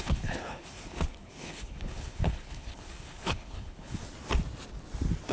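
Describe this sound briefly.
Axe chopping wood.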